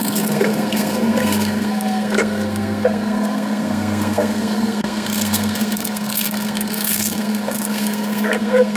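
Foil booster pack wrapper crinkling and Duel Masters trading cards sliding and flicking against each other as they are handled, in scattered light rustles and ticks over a steady low hum.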